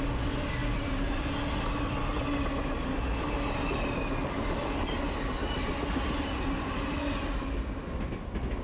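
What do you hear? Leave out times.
Passenger cars of a passing train rushing by at speed: wheels rumbling and clattering over the rail joints with a steady hum.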